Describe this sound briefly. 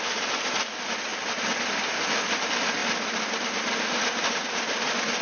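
Homemade rail draisine running along the track with a loud steady running noise.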